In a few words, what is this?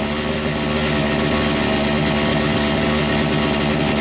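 brush cutter engine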